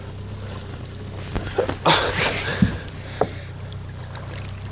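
A hooked fish splashing at the surface beside a boat while it is played in: one sharp splash about two seconds in, then a couple of short ticks. Under it runs the steady low hum of the boat's idling motor.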